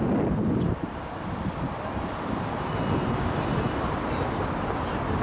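Steady outdoor road-traffic noise, a continuous low rumble of passing cars, dipping briefly in level about a second in.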